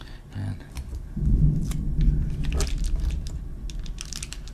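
Distant thunder rumbling, swelling about one and a half seconds in and fading over the next two seconds. Over it, foil-faced bubble insulation crinkles and crackles as it is pressed and smoothed by hand.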